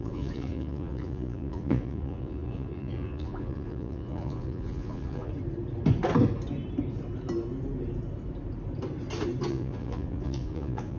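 Kitchen dish clatter at a sink: a pan and utensils knocking, with water running and dripping, the loudest clank about six seconds in, over a steady low hum.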